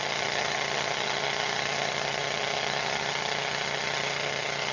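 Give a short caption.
G&G ARP 556 airsoft electric gun firing without pause on full auto, its trigger held down and the gearbox cycling at a steady rate through a sustained stress run.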